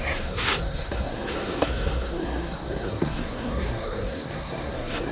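Steady, high-pitched chorus of insects singing outdoors, unbroken throughout. Faint scratches and taps of a marker writing on a whiteboard sit beneath it.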